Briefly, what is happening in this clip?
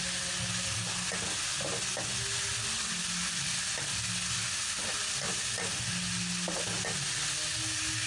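Minced pork and wood ear mushrooms sizzling in a metal wok as a metal spatula stirs them.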